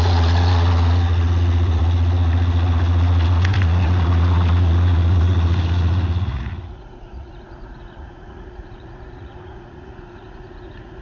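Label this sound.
truck engine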